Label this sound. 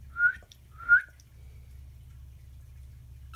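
cockatiel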